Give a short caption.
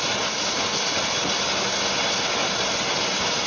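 Turbine helicopter running at ground idle with its rotor turning: a steady turbine whine with a high, even tone over a constant rushing hiss.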